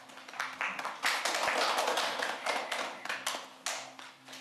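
Audience applauding at the end of a talk: claps start at once, grow dense, then thin out and die away near the end.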